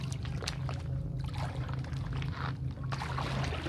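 Bare feet wading and treading through shallow muddy water: irregular splashing and sloshing, over a steady low hum.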